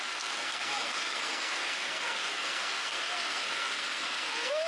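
Model trains running on a layout: a steady hiss of wheels on track with a faint, even motor whine. A brief voice is heard near the end.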